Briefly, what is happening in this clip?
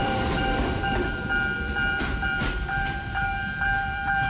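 A Japanese level-crossing warning bell rings in a steady repeating pattern while an orange Ichibata Electric Railway electric train rolls across a steel girder bridge beside the crossing.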